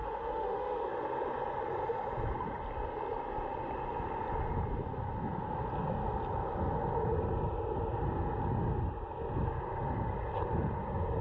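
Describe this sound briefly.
Muffled underwater noise heard through a camera's waterproof housing: water rushing and sloshing over the camera.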